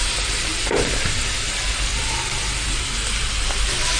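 Raw meat sizzling faintly as pieces are laid on a hot, lightly oiled nonstick double grill pan, a steady hiss with a sharp tap about half a second in.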